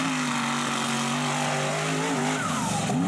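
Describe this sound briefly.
Mega truck engine revving hard under racing load, its pitch climbing and dropping again and again with the throttle.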